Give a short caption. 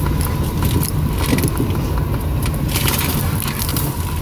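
Car driving slowly, heard from inside the cabin.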